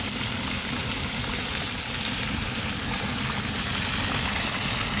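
Turmeric-and-salt-coated wallago catfish steaks deep-frying in hot oil in an iron kadai, a steady sizzling crackle with a few sharper pops.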